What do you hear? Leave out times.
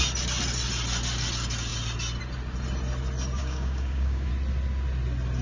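Heavy diesel earthmoving machinery running steadily with a deep engine drone, with several spells of harsh rushing noise over it.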